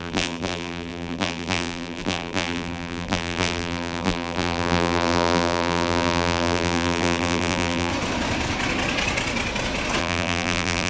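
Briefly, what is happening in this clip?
Tank-wagon freight train rolling past close by.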